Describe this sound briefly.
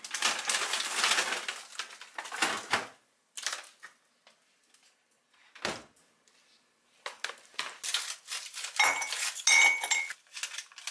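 Kitchen knife slicing garlic cloves on a wooden cutting board.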